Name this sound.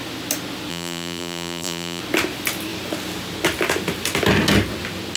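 clicks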